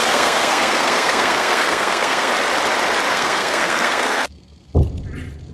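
Large audience applauding, a dense even clapping that cuts off suddenly about four seconds in. Then two heavy stamped footsteps, a little over a second apart, from honour guards marching in parade step.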